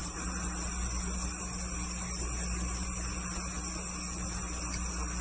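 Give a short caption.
Night-time countryside ambience.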